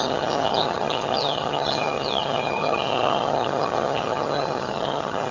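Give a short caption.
A flock of red-winged blackbirds calling.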